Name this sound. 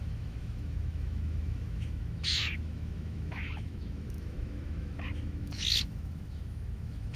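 bird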